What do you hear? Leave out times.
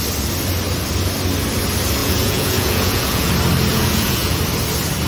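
Water spraying from a hose spray gun onto a car's body and glass: a steady hiss.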